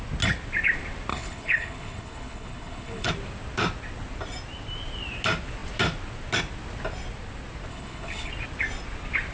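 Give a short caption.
A heavy cleaver chopping down onto a thick wooden chopping block.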